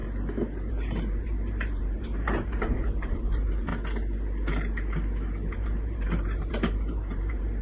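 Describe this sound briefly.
Scattered light clicks and taps at irregular intervals over a steady low electrical hum.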